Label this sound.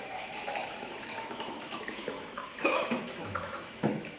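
pouring water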